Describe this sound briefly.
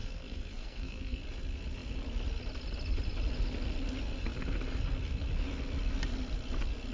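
2018 Norco Range full-suspension mountain bike descending dirt singletrack.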